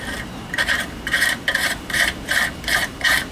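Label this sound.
hand file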